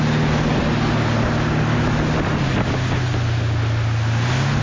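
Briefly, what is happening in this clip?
A towboat's engine running underway. Its note holds steady but dips in speed and recovers a few times. Wind buffets the microphone and water rushes past the hull.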